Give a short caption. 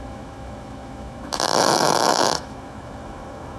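Electric arc welder crackling and hissing as the electrode arcs on steel gears, in two runs.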